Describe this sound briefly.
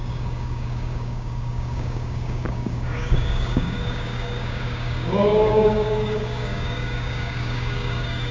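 Small electric RC plane's motor and propeller whining.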